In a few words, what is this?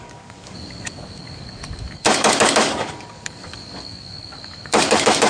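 rifle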